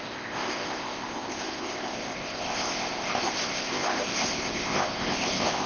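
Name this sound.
train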